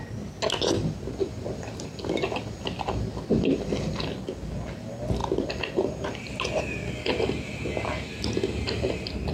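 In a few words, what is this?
eating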